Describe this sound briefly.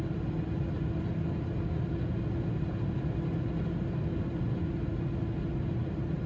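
Steady cabin noise of a Boeing 777-300ER in its climb after takeoff, heard from a seat by the wing: the deep drone of the GE90-115B turbofans and the rush of air, with a steady hum held at one pitch.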